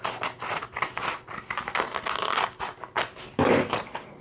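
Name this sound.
scissors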